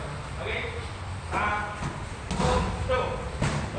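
Boxing-gloved punches smacking against Thai pads held by a coach, three sharp impacts about a second apart.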